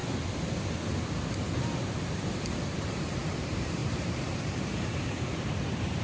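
Steady rush of a waterfall pouring into a rocky pool close by, an even noise with no break.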